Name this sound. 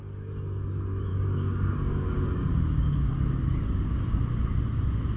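wind noise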